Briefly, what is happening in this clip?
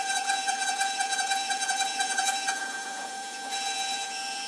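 CNC router spindle whining at a steady high pitch while its bit carves a wooden leg turning on the machine's rotary axis, with the hiss of the cut.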